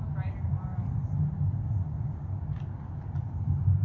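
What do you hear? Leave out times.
A young reader's voice speaking a text aloud, faint and in short phrases, over a steady low rumble that is the loudest sound throughout.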